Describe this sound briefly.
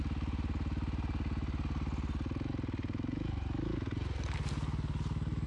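Dirt bike engine running under throttle on the trail.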